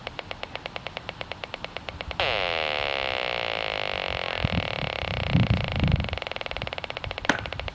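Audio output of an HF35C RF analyzer turning detected radio-frequency pulses into rapid, even ticking. About two and a half seconds in, the ticking gives way to a louder dense buzz for about five seconds: a strong pulsed RF transmission, with the peak reading jumping to 890 microwatts per square metre. The buzz ends with a sharp click and the ticking resumes.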